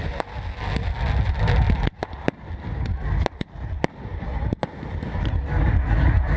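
Firecrackers going off: a dozen or so sharp cracks at uneven spacing, under two a second, over a low rumble.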